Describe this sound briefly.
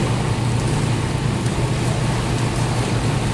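Swimmers splashing through freestyle laps in an indoor pool: an even wash of water noise over a steady low hum.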